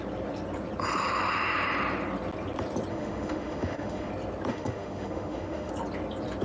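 A man breathes out in a sigh through his nose, about a second in, over steady low room hum. Three faint pairs of short sharp clicks follow.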